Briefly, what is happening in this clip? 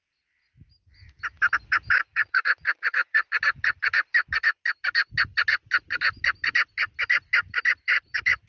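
Chukar partridge calling.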